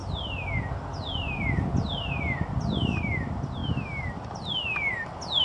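Male northern cardinal singing: a run of about seven clear whistled notes, each sliding down in pitch, repeated a little faster than one a second.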